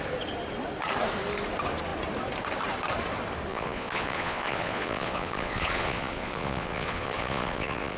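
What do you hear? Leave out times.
Badminton rackets striking a shuttlecock back and forth in a long rally.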